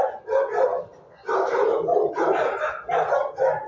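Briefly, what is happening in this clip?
Shelter dogs barking almost without pause, the barks packed close and overlapping, with some yips and howls among them.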